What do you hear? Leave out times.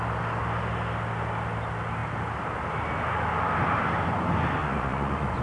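Vehicle noise: a steady low engine hum.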